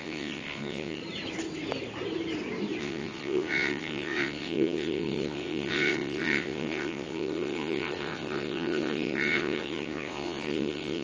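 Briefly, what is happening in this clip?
Farmyard poultry calling: a continuous low chorus of calls.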